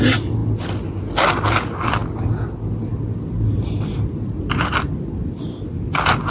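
Dry pasta, penne and lasagna sheets, rattling and scraping as a small hand picks pieces out of a plastic tub and sets them down, in short separate bursts with a longer run near the end.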